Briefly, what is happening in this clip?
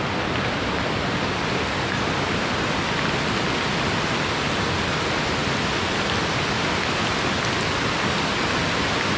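Steady rush of falling rain and a fast-flowing river running over rocks, an even wash of water noise with no breaks.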